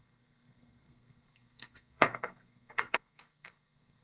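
A few short, sharp clicks and taps about two seconds in, the loudest first, from a pair of eyeglasses being handled and set down; otherwise near silence with faint room hiss.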